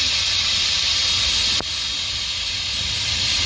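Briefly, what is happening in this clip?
Andrew Barclay steam tank locomotive hissing steadily as it moves slowly along the track.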